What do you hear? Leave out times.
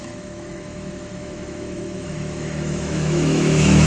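Light clicks and taps of plastic containers and lids being handled while powder is scooped onto a scale.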